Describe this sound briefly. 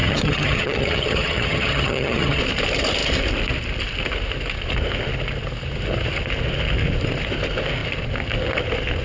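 Downhill mountain bike riding over a rocky gravel trail, heard from a helmet camera: a steady rush of wind on the microphone mixed with tyre noise on loose stones and rattling from the bike.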